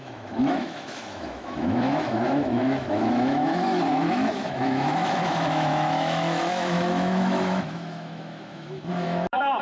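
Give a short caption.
Hillclimb rally cars at full throttle, engines revving high and falling away repeatedly at gear changes and lifts, with tyres skidding on loose gravel. More than one car passes in turn.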